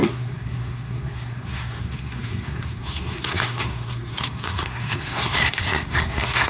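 Paper banknotes rustling as they are handled and counted, with the crinkle of a clear plastic zip pocket in a binder being opened, in many quick bursts from about two and a half seconds in. A brief knock just at the start.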